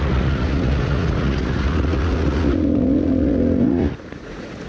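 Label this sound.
dirt bike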